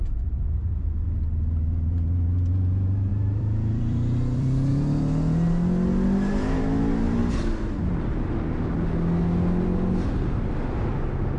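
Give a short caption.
A 2005 Subaru Outback XT's turbocharged flat-four, heard inside the cabin, pulls through the gears of its freshly rebuilt five-speed manual.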